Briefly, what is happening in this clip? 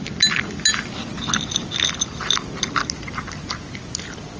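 Toy poodle chewing and crunching dog food.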